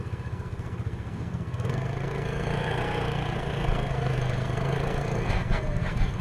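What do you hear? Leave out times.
Quad's (ATV's) engine running at a steady low idle.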